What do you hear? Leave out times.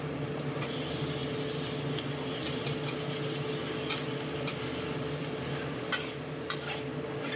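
Metal spatula stirring and scraping in a wok of sliced luffa and garlic frying in oil, with a steady sizzle.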